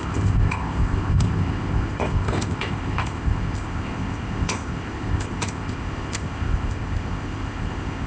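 Scattered light clicks and taps of kitchen tongs and tuna steaks being set into a ceramic bowl, over a low steady rumble.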